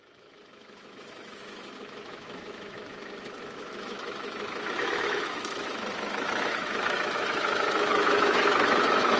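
Great Wall Hover SUV's engine running as it drives slowly up to the microphone on a dirt track, growing steadily louder as it approaches, then cutting off suddenly near the end.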